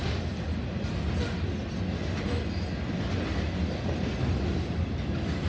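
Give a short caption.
Covered grain hopper cars of a freight train rolling past at a road crossing: a steady rumble with wheels clacking.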